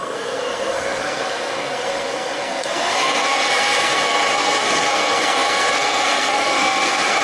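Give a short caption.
Small hand-held hot-air dryer drying freshly applied chalk paste.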